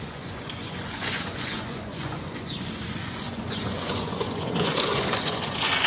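Outdoor ambience: a steady hiss with a few short bird chirps. A louder noisy rush swells about five seconds in and fades near the end.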